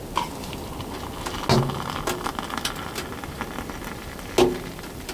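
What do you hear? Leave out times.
Sharp clicks and a knock from a stainless steel kettle being handled and tipped to pour tea into a plastic mug.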